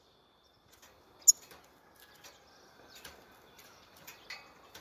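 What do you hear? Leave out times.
European goldfinch in a cage calling.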